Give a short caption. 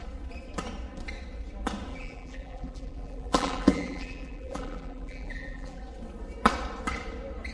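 Badminton rackets striking a shuttlecock on an indoor court: a series of sharp, irregularly spaced hits.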